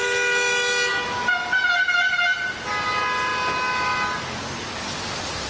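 Vehicle horns honking in street traffic: three long blasts one after another in the first four and a half seconds, the middle one wavering in pitch, over steady traffic noise.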